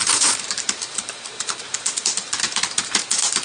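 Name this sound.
computer keyboard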